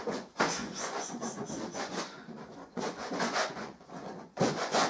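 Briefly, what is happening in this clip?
Coloured drawing sticks rubbed and scraped hard across a large upright painting surface.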